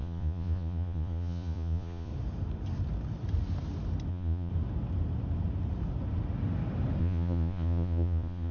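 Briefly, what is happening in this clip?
Steady low rumble of a car driving, engine and tyre noise, with a few faint light clicks.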